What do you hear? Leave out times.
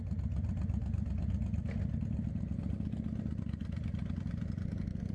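V-twin cruiser motorcycle engine idling.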